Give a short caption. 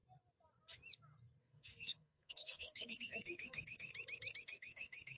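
Male olive-backed sunbird (sogon) calling.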